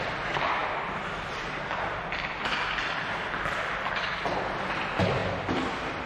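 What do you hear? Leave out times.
Thuds and knocks from game play over a steady noisy background that swells and fades.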